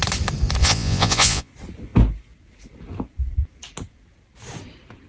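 Wood fire crackling in a steel mesh fire pit, cutting off abruptly about one and a half seconds in. Then faint rustling of clothes being handled, with a soft thump and a few light clicks.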